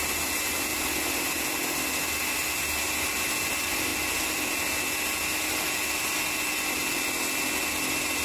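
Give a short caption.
Electric glass-bowl food chopper running at one steady speed, grinding shrimp, egg, garlic and shallots into a paste.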